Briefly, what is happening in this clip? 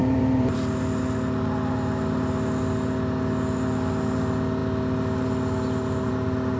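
A crane's engine running steadily under load as the hoist lifts the suspended cone, heard from inside the operator's cab.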